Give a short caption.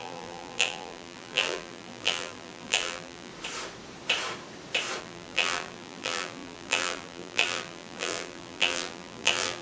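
Breathing exercise for wind players.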